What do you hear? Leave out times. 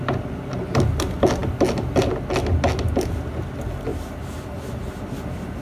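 Small hand ratchet with a T25 Torx bit clicking in quick runs as screws are backed out of a plastic engine airbox cover.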